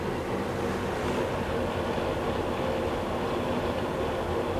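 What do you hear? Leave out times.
Very old exhaust fan starting up: its small electric motor and blades spin up.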